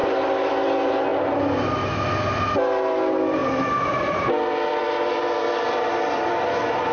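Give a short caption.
CSX diesel freight locomotive's air horn sounding a chord: one long blast, a short break.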